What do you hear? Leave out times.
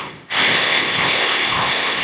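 Cordless electric ratchet running the lower mounting bolt of a rear coilover damper in: two short bursts.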